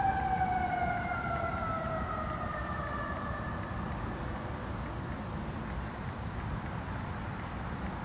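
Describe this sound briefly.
Emergency-vehicle sirens wailing.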